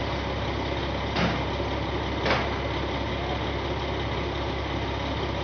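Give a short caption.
Heavy diesel engine idling steadily.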